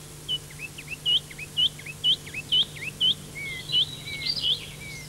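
Birds chirping in a morning scene: a string of short, high, rising chirps about twice a second, with a few lower falling whistles mixed in toward the end.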